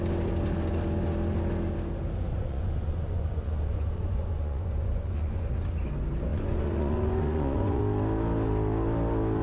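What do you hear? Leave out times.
Turbocharged Polaris RZR side-by-side engine under way on a dirt trail, heard from inside the cab.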